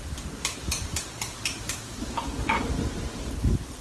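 An egg's shell being tapped to crack it: about seven light, sharp clicks in quick succession over the first two seconds, then softer handling of the shell and a low thump near the end.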